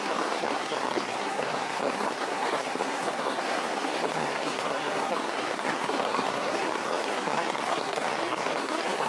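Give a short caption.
Heavy tropical rain falling steadily.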